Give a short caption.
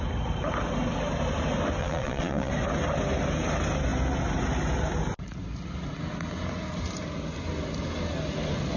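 Suzuki Jimny JB74's 1.5-litre four-cylinder engine running at low revs as the 4x4 crawls over a rough dirt track.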